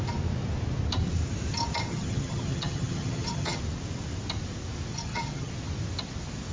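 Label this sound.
clock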